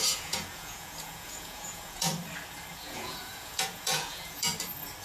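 Metal strainer and tongs clinking against a stainless-steel basin while chicken feet are scooped out of their soaking liquid: a handful of sharp clinks at irregular intervals.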